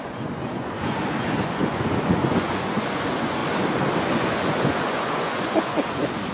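Ocean surf: a large wave breaking on the beach and its foam rushing up the sand, swelling about a second in and holding as a steady rush.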